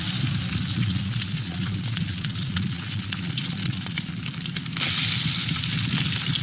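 Battered frog pieces dropped into hot oil in a wok, setting off a sudden, dense crackling sizzle. The sizzle jumps louder again about four and a half seconds in as another piece goes in.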